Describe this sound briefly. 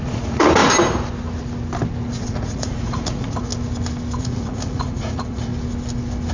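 Metal hand tools clinking at a car's oil drain plug.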